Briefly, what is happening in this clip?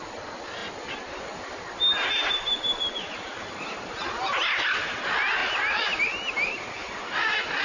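Small birds chirping and whistling in short calls and quick rising and falling notes over a steady hiss of outdoor background.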